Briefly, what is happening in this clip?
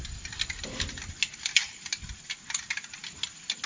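Aerosol spray can being shaken, its mixing ball rattling in quick, irregular clicks. Steady insect chirping runs underneath.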